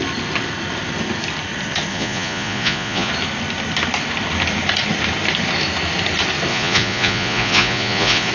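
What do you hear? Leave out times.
Model G5 tank locomotive running with four suburban coaches up a gradient.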